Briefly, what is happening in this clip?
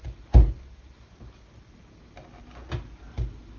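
Small pins being driven into the wooden deck and keel of a model ship kit: scattered single sharp knocks.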